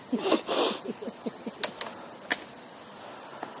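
A short rustle, then three sharp mechanical clicks about two seconds in, with a quieter stretch after.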